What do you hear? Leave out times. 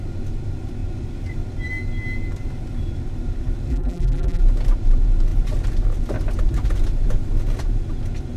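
Off-road vehicle driving over a rough dirt track, heard from inside the cabin: a steady low rumble of engine and tyres, with frequent rattles and knocks from the bumpy ground and a few brief high squeaks.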